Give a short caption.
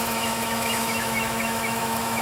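DJI Phantom 2 quadcopter's propellers giving a steady hum from the air, holding an even pitch throughout.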